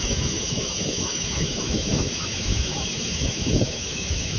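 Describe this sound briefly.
Water sprinkler spraying with a steady hiss, with a few short, low sounds underneath.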